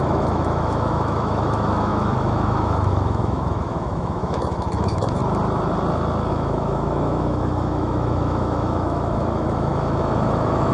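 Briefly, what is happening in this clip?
Steady low engine hum and road noise from a vehicle on the move, continuing without a break.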